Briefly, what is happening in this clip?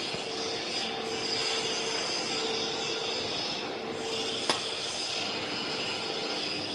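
Plastic film squeezer (screw-press dewatering machine) and its inclined belt conveyor running.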